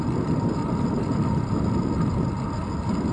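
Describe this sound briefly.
Wind rumbling over a handlebar-mounted camera's microphone as a bicycle rides along an asphalt road, mixed with the hum of the tyres.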